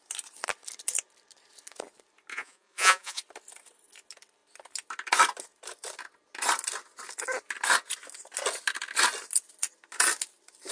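Irregular metallic clicks, clinks and rattles of Phillips screws being backed out of a refrigerator's rear panel and handled, with the sheet-metal panel rattling as it is loosened.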